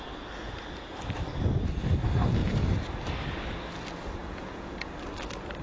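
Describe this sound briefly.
Manchester Metrolink M5000 trams running on the line: a steady rumble as one tram moves away and another approaches.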